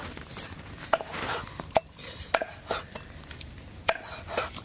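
Steel meat cleaver chopping grilled pork intestine on a round wooden chopping board: several sharp, irregularly spaced chops.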